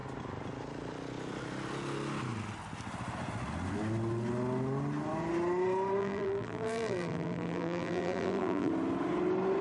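A modified car's engine revving as it pulls away. Its pitch climbs from about four seconds in, drops sharply at a gear change about seven seconds in, then climbs again.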